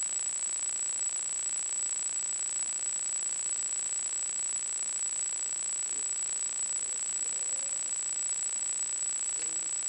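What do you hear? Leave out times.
A steady high-pitched whine over a constant hiss, unchanging throughout and the loudest thing present. Beneath it come a few faint, scattered clicks and knocks as the aluminium legs of a SLIK F740 tripod are handled and adjusted.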